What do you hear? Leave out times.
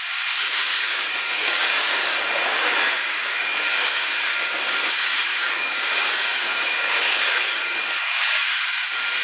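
Freight cars of a mixed freight train rolling past close by, wheels rumbling and clattering on the rails, with scattered clicks and squeals.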